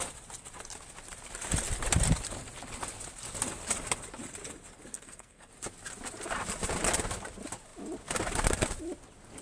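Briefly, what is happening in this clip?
Pigeons cooing in a loft, with rustling and a few louder knocks from handling close against the plastic crate nest boxes.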